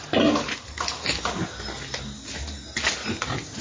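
A pig grunting quietly, with one short, louder grunt about a third of a second in and a few faint low grunts around the middle.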